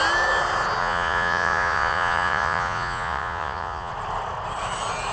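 Electric motor and GWS 5043 propeller of an E-flite UMX Pitts RC biplane whining in flight. The pitch rises as the throttle goes up right at the start, holds for about three seconds, then fades as the plane moves away, over a steady hiss.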